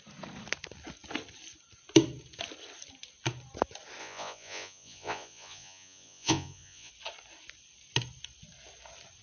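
Thick urad dal batter scooped by hand out of a tilted wet grinder's steel drum into an aluminium pot, the grinder switched off. Scattered sharp knocks and scrapes of hand, batter and metal, the loudest about one and a half and six seconds in.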